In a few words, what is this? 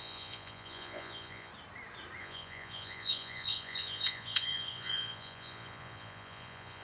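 bird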